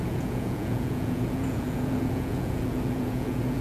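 Steady low mechanical hum of a running machine in the room, even and unchanging.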